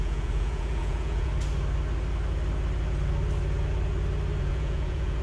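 Large Hyster forklift's engine running steadily with a deep, even drone, with one light click about one and a half seconds in.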